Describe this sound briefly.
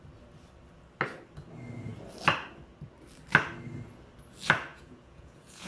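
Kitchen knife chopping through a squash onto a cutting board.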